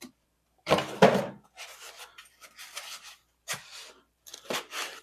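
Cardboard box and styrofoam packing being handled: a foam insert is slid out of a small box and an item is worked out of the foam. It comes as irregular short rubbing and scraping sounds, loudest about a second in.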